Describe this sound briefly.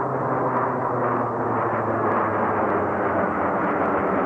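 Twin-engine F/A-18 Hornet fighter jet flying overhead with loud, steady jet-engine noise.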